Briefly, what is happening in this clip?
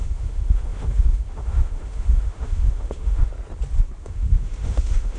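Wind buffeting the microphone of a body-worn camera, an uneven low rumble, with the rustle of footsteps through dry grass as the wearer walks.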